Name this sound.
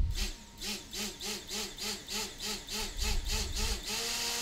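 stick blender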